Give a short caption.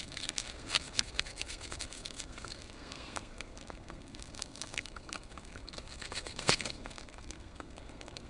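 Close handling sounds of velvet shank mushrooms being picked from a snowy tree trunk.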